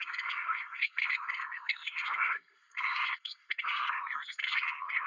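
Birds chattering in rapid, bubbly bursts of calls, each burst about half a second to a second long, with short gaps between them.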